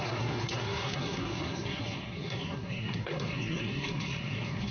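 A few light, scattered clicks of chopsticks against china plates and a metal wok during a meal, over a steady low hum.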